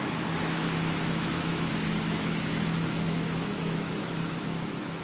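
A motor vehicle engine running steadily, with a low even hum, over street traffic noise.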